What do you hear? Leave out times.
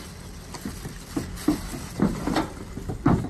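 Scattered thumps and scuffs of heavy bagged ferns being handled and of feet on a wooden trailer ramp.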